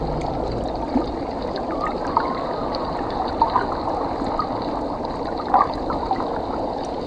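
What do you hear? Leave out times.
Aquarium water trickling and bubbling steadily, with scattered small bubble pops.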